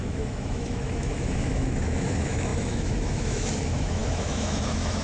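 Wind buffeting the microphone: a low rumbling noise that swells over the first two seconds and then holds.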